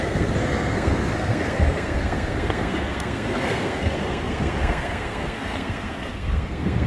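Small waves breaking and washing onto a sandy beach in a steady hiss of surf, with wind buffeting the microphone.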